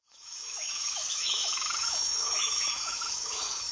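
Recorded nature soundscape laid under a picture page: a steady, high-pitched insect-like chirring with short falling calls repeating about twice a second. It fades in just after the start.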